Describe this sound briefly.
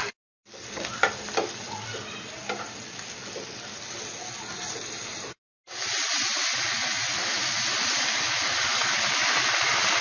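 Onions and green chillies frying in oil in a nonstick pan.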